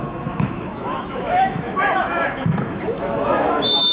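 A football struck once, a single hard thud about two-thirds of the way through, amid players' shouts on the pitch. A referee's whistle starts just before the end, one steady high note.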